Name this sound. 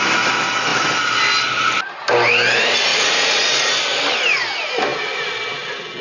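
power saw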